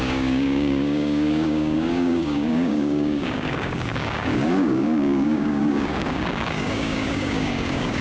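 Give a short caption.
Kawasaki KX450 four-stroke single-cylinder motocross engine being ridden hard, its pitch climbing and falling again and again as the throttle is opened and shut through the track's turns and jumps.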